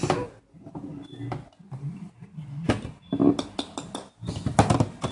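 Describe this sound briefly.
Golf balls knocking and clacking against a plastic putting mat and against each other as a kitten bats them about: a string of irregular sharp knocks.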